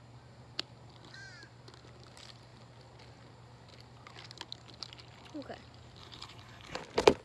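A sharp click as the cap of a plastic water bottle is pulled open, followed a moment later by one faint crow caw, then a few small faint clicks while the bottle is drunk from.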